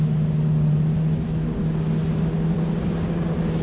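Yamaha FX Cruiser SVHO jet ski running at a steady cruising speed: a constant, even engine drone over the rush of wind and water spray.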